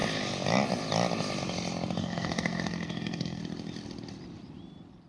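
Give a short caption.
Small two-stroke petrol engine (3W 70cc) of a 1/5-scale RC SBD Dauntless model plane, throttled back on landing approach.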